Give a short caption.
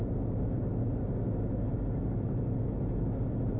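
Steady engine drone and tyre roar of a vehicle cruising at highway speed, with a constant low hum.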